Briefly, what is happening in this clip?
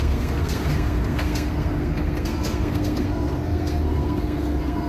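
Interior of a battery-electric Scania/Higer Fencer F1 city bus slowing down.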